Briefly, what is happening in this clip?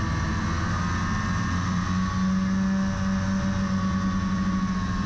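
Snowmobile engine running steadily at trail cruising speed.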